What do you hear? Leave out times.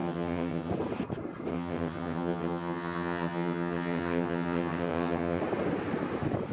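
Jet airliner engines giving a steady roar.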